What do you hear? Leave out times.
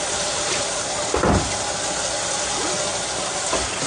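Kitchen handling sounds over a steady hiss.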